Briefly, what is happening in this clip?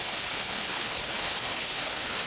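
Steady background hiss, with a few faint clicks as the work is adjusted in a four-jaw lathe chuck with a chuck key.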